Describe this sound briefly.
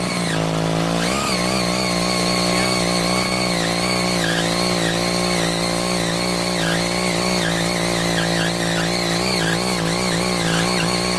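Small engine of a CY80 walk-behind rotary cultivator running under load as its tines dig into hard red laterite soil.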